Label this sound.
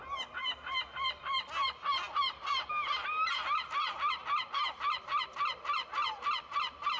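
bird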